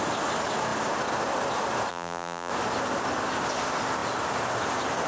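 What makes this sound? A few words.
outdoor ambience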